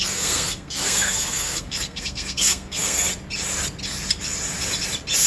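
Aerosol cleaner sprayed through a thin straw nozzle onto a Keihin FCR carburetor part, in a series of short hissing bursts.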